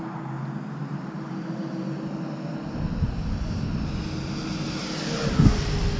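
Electric RC Spitfire warbird's motor and propeller whine passing by: it grows louder over the last few seconds, then its pitch slides down as it goes past. Wind rumbles on the microphone, with a brief thump near the end.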